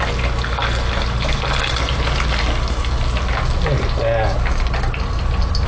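Fish pieces in an egg-white coating crackling and sizzling as they deep-fry in hot oil in a pot, with a brief voice about four seconds in.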